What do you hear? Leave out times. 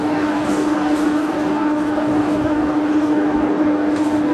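A heavy floor-type lathe running: a steady machine hum with one constant tone over an even mechanical noise, unchanging throughout.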